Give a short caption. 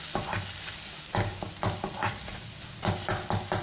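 Eggs frying in a little oil in a non-stick pan, with a steady sizzle, while a wooden spatula scrapes and taps the pan many times, breaking them up into scrambled egg.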